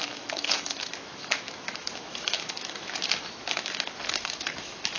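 Clear plastic bag crinkling in short, irregular crackles as a reverse osmosis membrane cartridge is pulled out of its wrapping.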